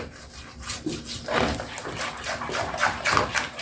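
Silicone whisk beating a thick mixture of condensed milk, cream and cocoa powder in a nonstick frying pan: a quick, uneven run of wet swishing and scraping strokes.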